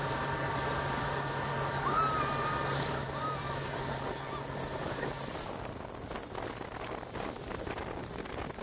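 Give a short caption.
Outboard motor running steadily at speed while towing, over wind buffeting the microphone and the rush of the wake.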